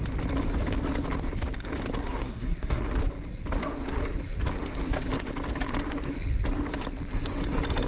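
Giant Reign mountain bike descending a rough downhill trail. The tyres rumble over rock and dirt, with many sharp clicks and rattles from the chain and frame as the bike is shaken.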